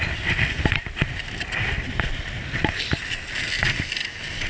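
Wooden dog sled knocking and rattling on a snowy trail: several sharp, irregular knocks over a faint steady hiss.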